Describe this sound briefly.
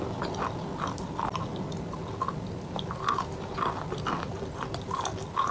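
A piece of Oktavia chalk, coated in wet paste, being bitten and chewed close to the microphone.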